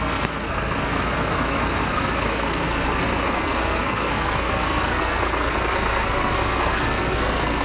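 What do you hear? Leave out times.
A heavy engine running steadily.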